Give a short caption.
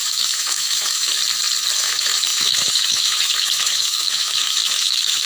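Tofu cubes deep-frying in hot oil in a pan: a steady sizzle with many tiny pops, while a slotted spatula stirs and turns them.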